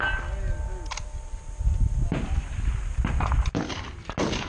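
Several rifle shots at an uneven pace, one near the start, one about two seconds in and two close together near the end, the last the loudest.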